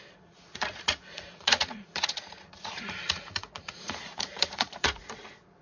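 Paper being slid along a paper trimmer's rail and scored: a run of irregular light clicks, taps and short scrapes.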